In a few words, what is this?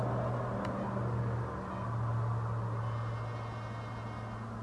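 hum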